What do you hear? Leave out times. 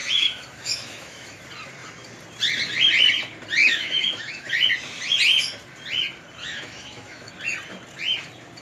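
Caged aviary birds chirping.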